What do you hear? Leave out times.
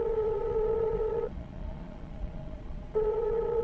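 Telephone ringback tone of an outgoing call.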